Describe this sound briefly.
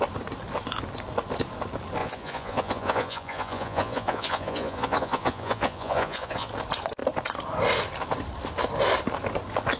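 A person biting and chewing egg-topped sushi rolls up close, with many short sharp mouth clicks throughout.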